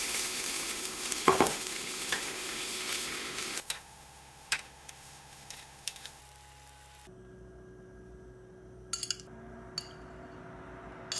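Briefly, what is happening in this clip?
Eggs cracked into a steel bowl and beaten, with scattered taps and clinks.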